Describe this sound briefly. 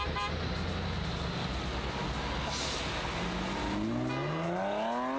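Road traffic.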